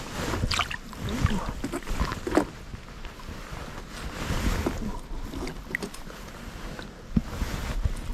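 Irregular water splashes with small knocks and clicks around a small boat on a river.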